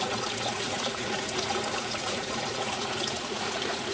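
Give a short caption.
Water splashing and trickling steadily into a fish pond, with a faint steady hum beneath.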